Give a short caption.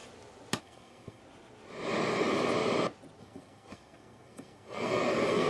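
Jensen CS-1100 car radio giving bursts of static hiss through its speakers as the FM band is switched and tuned.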